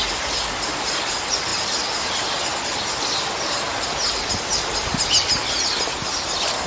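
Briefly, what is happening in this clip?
Small birds chirping in short, rapidly repeated high calls over a steady background hiss of outdoor noise.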